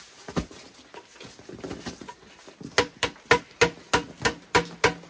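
Metal pail knocked repeatedly to empty the last of the wet cob mix out of it: about nine sharp, ringing knocks, roughly three a second, in the second half, after a single thud about half a second in.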